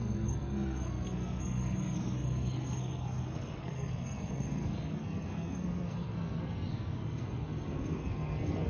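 A steady low rumble of outdoor noise, heaviest in the bass and unchanging throughout.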